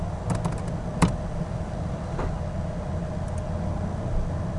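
Computer keyboard and mouse clicks: a few quick key taps about half a second in, a louder click just after a second, then single clicks spaced out, over a steady low hum.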